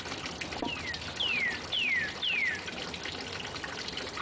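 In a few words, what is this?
bird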